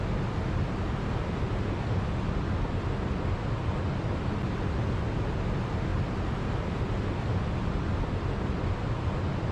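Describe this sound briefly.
Waterfall and mountain stream rushing steadily, an even, unbroken hiss of falling and running water.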